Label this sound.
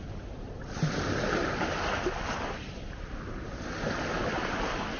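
sea waves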